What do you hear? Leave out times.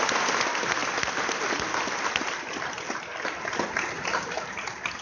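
A large audience applauding, the clapping gradually dying down.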